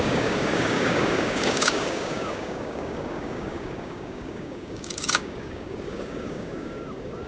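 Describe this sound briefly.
Ocean surf washing over rocks, with some wind, swelling and easing and fading down over time.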